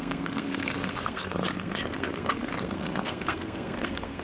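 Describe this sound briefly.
A nursing mother cat purring steadily, the purr swelling and easing with each breath, with faint soft clicks over it.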